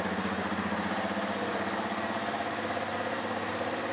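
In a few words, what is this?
motorcycle engine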